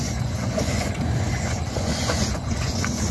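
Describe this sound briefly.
Steady low rumbling background noise, like wind on the microphone, with a few short clicks scattered through.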